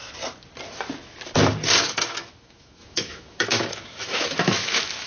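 A small cardboard box and a piston being handled on a workbench: a sharp knock about one and a half seconds in, a short pause, then scraping and rustling as the piston goes into the box.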